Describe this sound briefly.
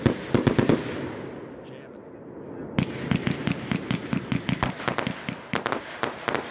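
Multi-shot consumer firework cake firing.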